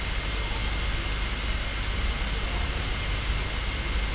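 Steady background noise: an even hiss over a low rumble, with a faint steady high whine running through it.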